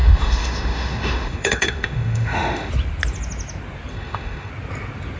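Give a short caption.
Teaspoons and small tea glasses clinking.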